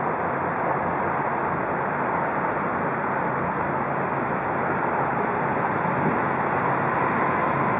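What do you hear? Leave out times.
Steady harbour background noise, an even wash of wind and water with no distinct events.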